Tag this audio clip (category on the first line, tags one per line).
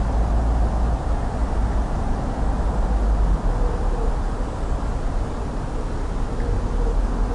Soundscapes > Nature
artistic-intervention
soundscape
data-to-sound
alice-holt-forest
nature
modified-soundscape
field-recording
phenological-recording
raspberry-pi
weather-data
Dendrophone
natural-soundscape
sound-installation